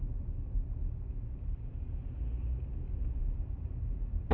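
Steady low road and engine rumble of a car heard from inside the cabin through a dashcam's microphone. About four and a half seconds in, a sudden loud burst of noise cuts in and holds.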